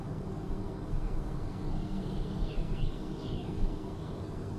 Taikos pr., Klaipėda, Lithuania - Soundscape on window